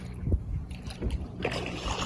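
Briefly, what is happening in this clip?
Wind rumbling on the microphone at a lake's edge, with light water sounds and a few small knocks.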